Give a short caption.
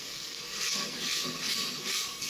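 Food frying in oil in a metal pot, sizzling steadily, while a metal spoon stirs and scrapes against the pot in three spells of quick clinks and scrapes.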